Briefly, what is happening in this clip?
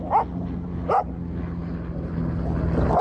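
Pit-bull-type dogs barking and yipping in rough play.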